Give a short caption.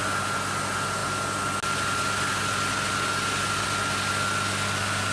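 1994 Ingersoll-Rand T3W truck-mounted water-well drill rig running steadily at its controls.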